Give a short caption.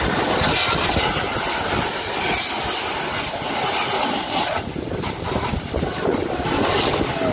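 Water jet from a hose spray wand hissing and splashing onto a car's bonnet and bodywork, steady with a few louder surges.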